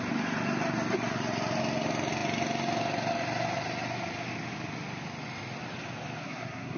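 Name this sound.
go-kart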